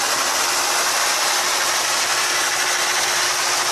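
Mesmergraph sand drawing machine running: its gear-driven turntable turns the magnets that drag steel balls through the sand. It gives a steady mechanical whir with a faint steady hum.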